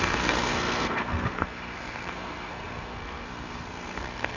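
Diesel locomotives of an approaching Union Pacific container train running, a steady low engine drone. The first second is louder and hissier, then the sound settles.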